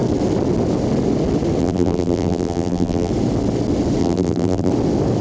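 Motorcycle riding at speed: a steady engine drone mixed with rushing wind on the microphone.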